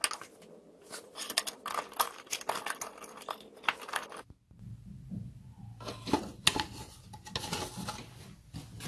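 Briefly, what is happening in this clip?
Small metal clicks and knocks as the parts of a hurricane lantern are handled and fitted.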